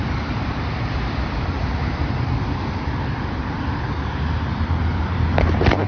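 Steady vehicle and road noise with a low hum, and two sharp clicks near the end.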